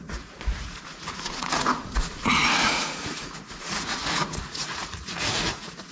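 A canvas drop sheet rustling as it is handled, then a cloth rag rubbing and wiping around the tap opening in the tiled wall in several uneven scrubbing strokes.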